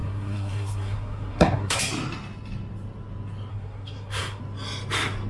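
Perforated sheet-metal RF shield from a Commodore 128D clinking as it is handled and set down on a desk: a sharp knock and short clatter about one and a half seconds in, then two softer clinks near the end, over a steady low hum.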